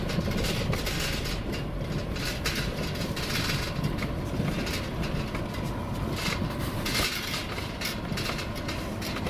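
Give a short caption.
Car driving over a rough dirt track, heard from inside the cabin: steady engine and tyre noise with frequent small rattles and knocks.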